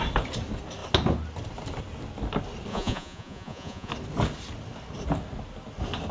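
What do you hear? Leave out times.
360-degree spinner wheels of a Level8 hard-shell carry-on suitcase rolling and swivelling on a hard floor, giving irregular clicks and rattles over a low rumble.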